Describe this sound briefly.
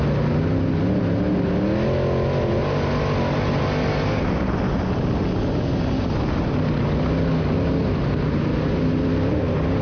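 IMCA Modified race car's V8 engine heard from inside the car at racing speed.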